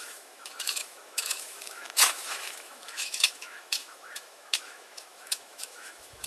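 Steel spade digging into dry hillside ground: a quick, irregular string of crunching and scraping strokes as the blade cuts through dry grass and humus soil. A low rumble joins near the end.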